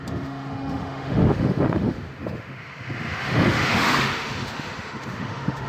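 Highway traffic noise, with a vehicle passing about three and a half seconds in, its tyre and engine noise swelling and fading.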